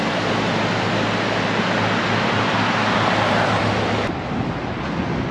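Steady rushing noise of a wide, shallow river running over gravel riffles, with wind on the microphone. About four seconds in it drops abruptly to a quieter, thinner hiss.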